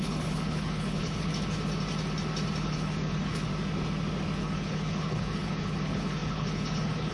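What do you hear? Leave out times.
Northern Ireland Railways CAF 3000 class diesel multiple unit running at speed, heard from inside the passenger saloon: a steady low drone of engine and wheels on rail, with a thin steady high whine.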